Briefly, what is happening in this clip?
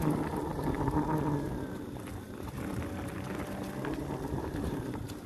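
A trail bike ridden along a forest single-track trail: a droning motor note that rises and falls with the riding, over rattle and rushing air on the phone microphone.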